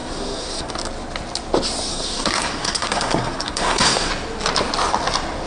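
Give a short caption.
Vinyl car-wrap film crackling and ticking irregularly as it is stretched and pressed onto the car's body panel by hand.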